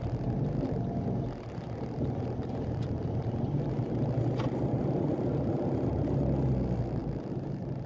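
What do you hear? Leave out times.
Heavy truck's diesel engine running, heard from inside the cab while driving.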